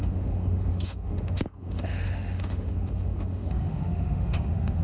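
Steady drone of a pickup truck driving, heard inside the cab: engine and road hum. A sharp click comes about one and a half seconds in, with a few lighter clicks and rattles.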